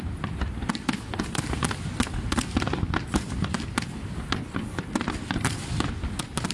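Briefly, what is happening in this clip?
Large fireworks display: many aerial shells bursting in quick succession, dense sharp bangs over a continuous low rumble.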